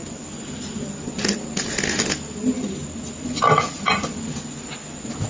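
Small handling sounds as a drill bit is fitted into a rubber valve-tube shaft connector on a 775 DC motor that is not running: a click, a brief rustle, then two sharp clicks about half a second apart. A faint steady high hiss sits underneath.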